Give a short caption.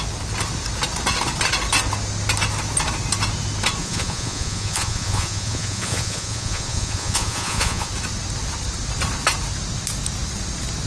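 Dry twigs clicking, rustling and scraping against a small folding metal wood stove as they are pushed in through its front opening to feed a fire just lit on a fire-starter cube.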